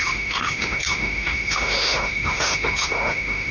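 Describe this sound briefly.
Close-miked eating by hand: wet chewing and lip smacks with scattered sharp clicks as fingers mix rice and chicken curry on a plate. A faint steady high-pitched whine sits underneath.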